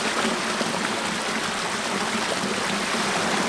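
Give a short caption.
A small rocky brook running steadily over and between stones.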